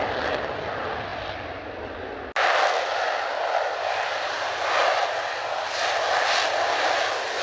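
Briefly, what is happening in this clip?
Mitsubishi F-2's single General Electric F110 afterburning turbofan at full afterburner on the takeoff roll.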